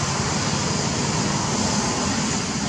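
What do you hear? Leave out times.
Steady outdoor background noise.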